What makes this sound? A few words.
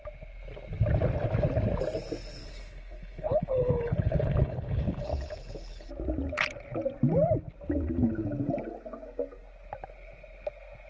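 scuba regulator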